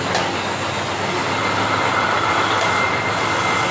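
One sharp tap on a piston being driven through a ring compressor into a diesel engine's cylinder bore, over a steady background rumble with a faint high whine.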